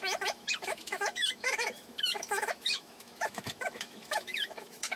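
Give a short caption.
A small animal chirping and squeaking in quick runs of short calls that slide up and down in pitch, with a faint steady hum underneath.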